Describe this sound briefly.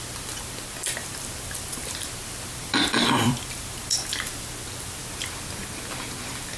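Snow crab legs being cracked and picked apart by hand, with chewing and mouth sounds in short scattered bursts.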